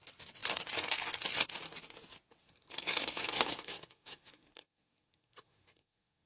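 Clear plastic packaging crinkling as it is handled, in two stretches of about two seconds each, followed by a few light taps near the end.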